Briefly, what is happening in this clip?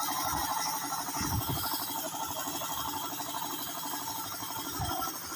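Greenland silage round baler running, a steady fast mechanical rattle from its feed conveyor and rollers as chopped fodder goes in, with a few dull thumps.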